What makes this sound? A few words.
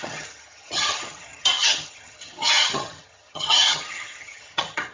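spatula and wok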